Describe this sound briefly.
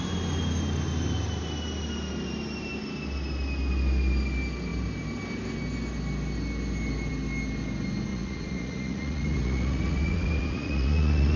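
Bolt-on turbocharged Honda City i-VTEC engine with CVT running on a chassis dyno during tuning.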